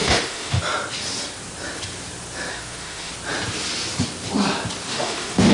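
Aikido practice: a few sharp slaps and thuds of bodies and hands during throws and falls on the mat, the loudest a heavy thud about five and a half seconds in.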